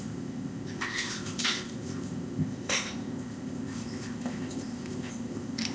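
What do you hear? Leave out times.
Irregular clinks and knocks of a spoon and small hands against a stainless-steel bowl and plastic high-chair tray as a baby feeds herself.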